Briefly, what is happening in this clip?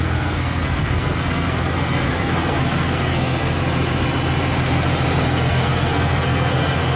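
New Holland T7.270 tractor's six-cylinder diesel engine idling steadily.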